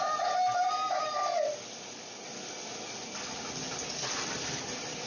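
Water poured from a cup over a dog in a bathtub, an even splashing rush from about two seconds in. Before it, a long high held tone, like a voice holding a note, ends about two seconds in.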